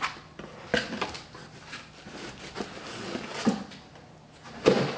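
Rummaging in a cardboard shipping box: packaged items rustling and knocking against the cardboard in scattered, irregular handling sounds, with a louder cluster of knocks near the end.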